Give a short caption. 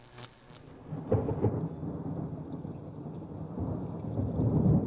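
Thunder rumbling.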